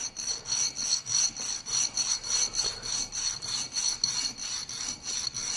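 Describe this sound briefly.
Steel cutter head of a pen barrel trimmer ground back and forth on a flat diamond sharpening plate.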